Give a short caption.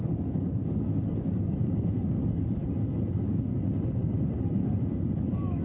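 Steady drone of a jet airliner in its climb, heard inside the cabin: engines and rushing air.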